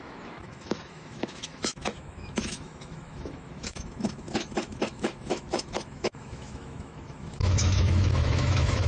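A kitchen knife chopping carrots on a stainless-steel cutting board: sharp chops, a few spaced out, then quickening to about three a second. From about seven and a half seconds in, beef cooking in an enamel pot on an induction hob takes over as a loud, steady sizzle with a low rumble.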